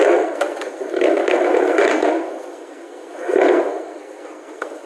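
Scraping and knocking of a plastic telephone handset being handled, in three irregular bursts with a few dull knocks, then quieter toward the end.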